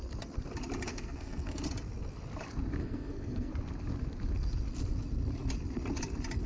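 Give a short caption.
Kona hardtail mountain bike rolling fast over a dirt forest trail: continuous tyre noise with frequent clicks and rattles from the chain and frame over roots and bumps, and wind rumbling on the microphone.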